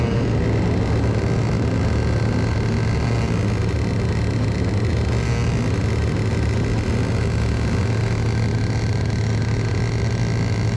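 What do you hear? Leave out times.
Racing kart's small single-cylinder engine running steadily at moderate speed, heard close up from the kart itself, its pitch rising and falling a few times as it speeds up and slows.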